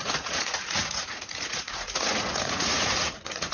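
Packaging crinkling and rustling as a purchase is unwrapped by hand, getting louder in bursts about two to three seconds in and again near the end.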